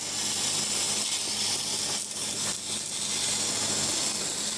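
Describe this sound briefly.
Fiber laser cutting head cutting 10 mm carbon steel plate: a loud, steady hiss of the cutting jet and spraying sparks over a low machine hum.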